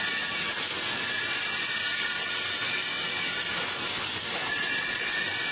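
Kurkure snack processing line machinery running, a steady loud hiss with faint high whining tones.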